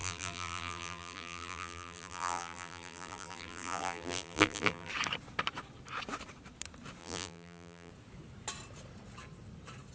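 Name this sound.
water pouring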